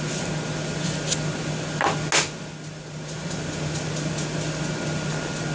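Two sharp clicks in quick succession about two seconds in, as small magnets snap down onto the metal plate of a stamp-positioning tool to hold a sheet of cardstock. A steady low hum runs underneath.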